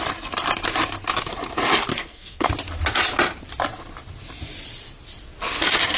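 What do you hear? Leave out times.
Small cardboard box and plastic packaging of a diecast model car being handled and opened by hand.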